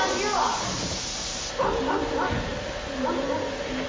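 A person imitating a dog in short whining and yipping sounds, over a steady hiss that stops abruptly about two seconds in.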